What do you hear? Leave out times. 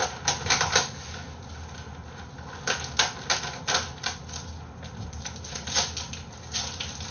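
Typing on a computer keyboard: irregular runs of sharp key clicks with short pauses between them.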